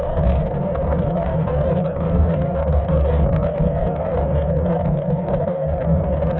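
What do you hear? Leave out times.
Steady, loud rumble of wind and tyre noise on a bike-mounted camera as a mountain bike rolls along a wet road, with a constant hum over the low roar.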